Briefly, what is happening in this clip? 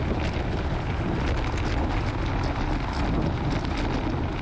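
Wind buffeting the microphone of a camera on a bicycle ridden at road-race speed: a loud, steady rush, heaviest in the low end, mixed with tyre noise on the road.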